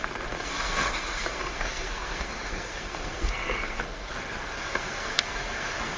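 Shallow, fast creek water rushing and splashing around a kayak's hull as it runs a riffle, with paddle strokes dipping into the water.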